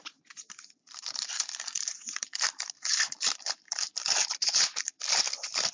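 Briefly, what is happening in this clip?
Foil wrapper of a 2011 SP Authentic football card pack being torn open and crinkled in the hands.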